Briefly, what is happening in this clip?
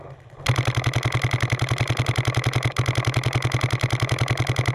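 Paintball marker firing rapidly.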